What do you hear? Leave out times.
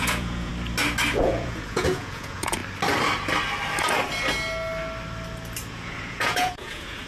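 Metal ice cream scoop clinking and scraping against stainless-steel ice cream tubs and lids as ice cream is dug out: about a dozen irregular clinks, some ringing briefly.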